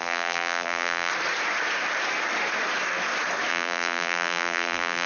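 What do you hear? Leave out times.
Large concert audience applauding steadily.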